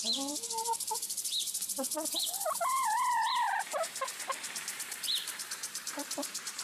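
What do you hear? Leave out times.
A flock of hens clucking and murmuring in several bursts of short, rising and falling calls, with quieter stretches between.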